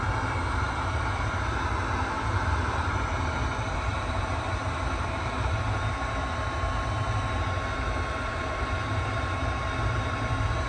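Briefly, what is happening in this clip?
Steady machine noise: a continuous low rumble with hiss and a faint steady whine, unbroken.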